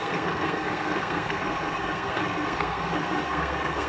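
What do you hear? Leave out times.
CTC 3D printer printing: its stepper motors give short whining tones that jump in pitch as the print head moves back and forth, over the steady hum of the print-head cooling fans.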